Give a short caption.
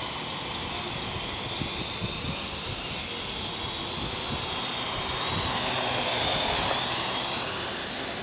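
Parrot AR.Drone quadcopter in flight, its four brushless motors and propellers giving a steady high whine over an airy hiss, the pitch wavering as it manoeuvres.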